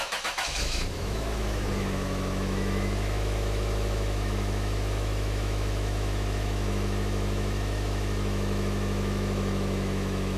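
1997 Toyota Corolla's four-cylinder engine cranked by its freshly rebuilt starter (new plunger and contacts), catching after about a second of cranking and then idling steadily. It is switched off at the very end: the repaired starter now works.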